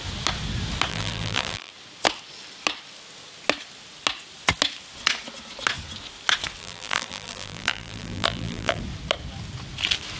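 A hammer striking the tops of green bamboo stakes, driving them into hard, dry ground. The blows are sharp and uneven in spacing, about two a second, some twenty in all.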